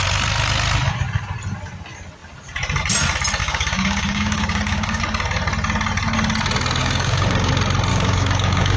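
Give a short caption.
Massey Ferguson 135 tractor engine running steadily under load while pulling a disc plough.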